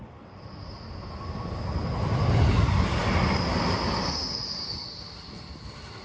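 JR Kyushu 783-series electric limited express passing close by on a curve: the rumble of wheels on rail builds to a peak about two and a half seconds in and eases off as the cars go by. A high, steady wheel squeal rides over it.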